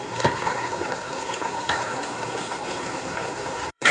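Chicken pulao's rice and stock simmering and bubbling in an aluminium pot as the liquid cooks down, the rice nearly done before being set on dum. A few faint clicks, and a brief cluster of sharper clinks near the end.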